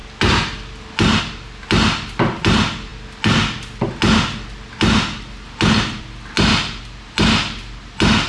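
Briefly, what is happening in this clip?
Ball-peen hammer striking a seized rear strut again and again to drive it down out of the rear knuckle.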